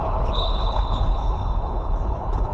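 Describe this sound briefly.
Floorball being played: short clacks of sticks and the plastic ball, with shoes squeaking on the court floor.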